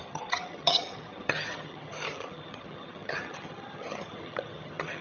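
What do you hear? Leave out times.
A spoon clinking and scraping against a cooking pot as ground paste is added and stirred into sambar.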